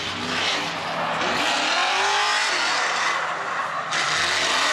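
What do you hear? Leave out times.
Drift cars sliding, their tires squealing through the slides while the engines rev up and fall back again and again as the throttle is worked.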